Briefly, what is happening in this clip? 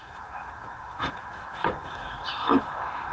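Kitchen knife cutting through a sandwich on a wooden cutting board, with several sharp knocks of the blade against the board.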